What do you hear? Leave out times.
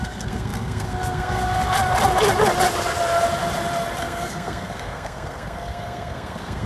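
Radio-controlled speedboat's motor giving a steady high whine as it skims across the water. It grows loudest.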